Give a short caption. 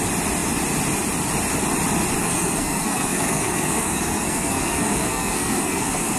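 Brown floodwater of the Brantas River pouring over a rubber dam and churning below it: a loud, steady rush of water.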